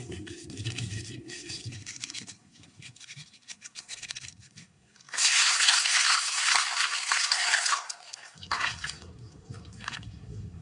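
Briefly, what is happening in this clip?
Wet scrubbing and handling of a roasted pork head in a metal wok with a soapy sponge, with small clicks and rubbing.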